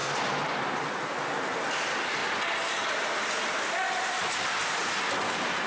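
Steady din of an ice hockey game in a rink: skates scraping the ice, with faint voices in the background.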